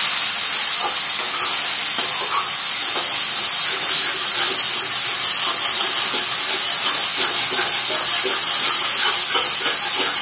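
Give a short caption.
Prepared spice masala sizzling in hot oil in a kadhai, a steady hiss.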